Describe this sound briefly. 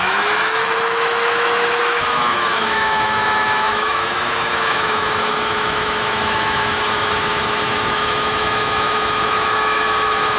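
Parkside PMTS 180 A1 metal cut-off saw's motor spinning up and its 180 mm abrasive disc cutting through a rusty steel angle bar, a steady high whine whose pitch dips now and then as the disc bites.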